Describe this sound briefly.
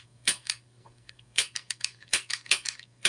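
Clicks from a Taurus G2C 9mm pistol being handled and its slide worked against a freshly installed 18 lb stainless steel recoil spring assembly.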